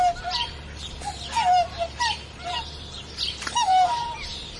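Waterfowl calling: a string of short honking calls, each falling in pitch, coming several times a second with two louder ones midway and near the end.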